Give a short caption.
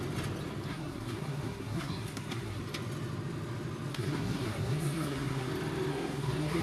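Motorcycle engine of a tricycle (motorcycle with sidecar) running steadily while riding, heard from inside the sidecar, with road noise.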